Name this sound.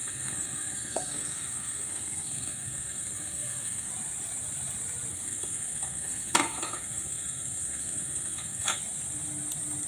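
sizzling wok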